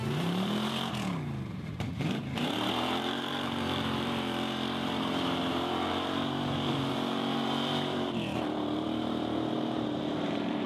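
Muscle car engine revving, then held at steady high revs through a burnout, with its pitch stepping down a little near the end.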